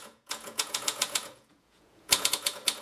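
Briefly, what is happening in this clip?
Monpti portable typewriter being typed on: runs of sharp key and typebar strikes with short pauses between them. A short ring.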